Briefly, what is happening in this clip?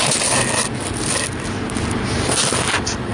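Scrapes and clicks from hands handling the plastic parts of an opened inkjet printer, coming irregularly.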